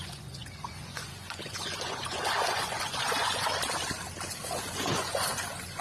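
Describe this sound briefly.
Pond water splashing and trickling as a drag net is hauled in, with fish thrashing in the gathered mesh.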